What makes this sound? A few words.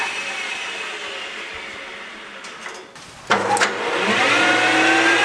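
lathe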